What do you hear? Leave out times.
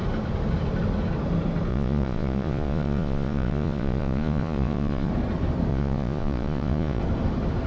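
Steady cabin noise of a Boeing 777-300ER in cruise: a constant low rush of airflow and engine.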